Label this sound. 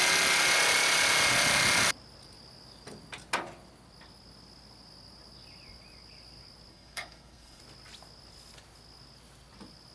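jigsaw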